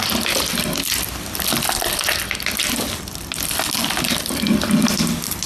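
Thick glitter glue slime being kneaded and squeezed by hand while borax activator is mixed in. It gives irregular wet squishing with many small crackling clicks.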